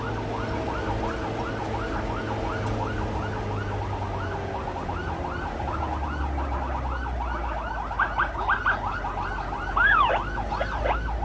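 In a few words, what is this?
siren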